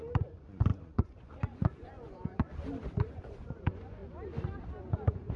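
Basketballs bouncing on a court, about three irregular thuds a second, over a background of several voices talking at once.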